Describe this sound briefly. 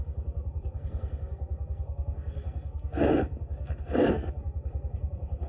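A small engine runs steadily with a fast low pulse.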